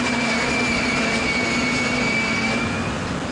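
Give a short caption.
Metra commuter train of bilevel gallery cars rolling along the track, its rumble growing steadily louder as it nears.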